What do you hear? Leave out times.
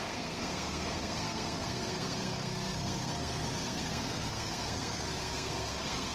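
Electric pressure washer running with a steady motor hum and the hiss of its water spray.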